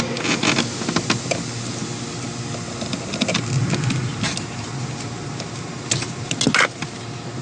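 Small clicks and rustling from wires and a plastic wiring-harness connector being handled by hand, with a short cluster of sharper clicks near the end.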